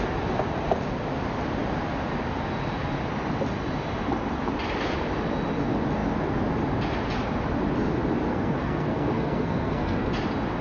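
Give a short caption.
Jet airliner engines heard from an airport viewing area, a steady deep rumble with no break.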